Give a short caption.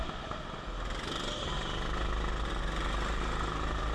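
Go-kart heard from on board while lapping, its motor's pitch rising and falling with speed through the corners over a steady low rumble. Several sharp knocks are heard along the way.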